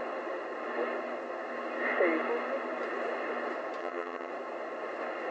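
Royce 619 CB radio receiver hissing with band static while no station is talking. About one and a half seconds in there is a brief falling tone with a small pop.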